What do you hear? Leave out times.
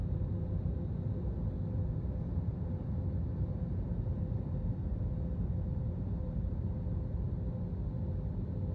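Airliner cabin noise heard from a window seat: a steady roar of jet engines and airflow, with a faint steady hum running through it.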